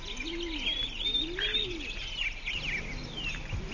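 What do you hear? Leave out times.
Small songbirds chirping and twittering.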